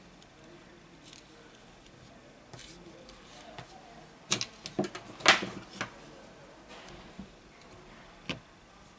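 Small clicks and taps of a phone being handled during reassembly, with a cluster of sharper knocks about halfway through and one more click near the end as the battery is set into the housing.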